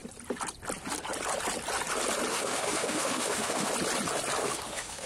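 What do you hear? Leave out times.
Foamy, muddy water sloshing and splashing in a tub as a hand swishes and scrubs a plastic toy train in it, with many small wet splashes and drips.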